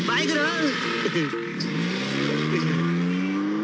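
A Mahindra Scorpio SUV's engine revving as it pulls away, its pitch climbing steadily through the second half. Voices shout briefly near the start.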